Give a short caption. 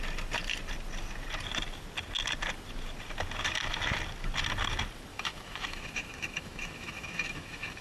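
Guinea pigs moving about in wood-shaving bedding right at the camera: rustling, scraping and clicking.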